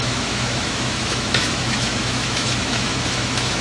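Steady low hum of an electric fan running in a small room, with a faint click about one and a half seconds in and another near the end.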